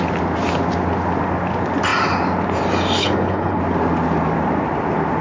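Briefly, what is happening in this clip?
Steady rushing background noise.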